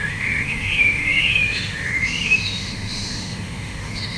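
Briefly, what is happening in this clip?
Springtime dawn chorus: many songbirds singing at once, their chirps and trills overlapping, busier in spells, over a faint steady low hum.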